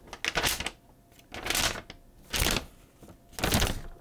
Sound effects > Objects / House appliances
Me flicking out a piece of paper as if to straighten it up Recorded using the microphone on my Valve index